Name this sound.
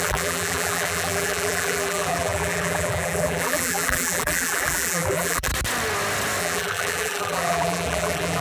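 race car engine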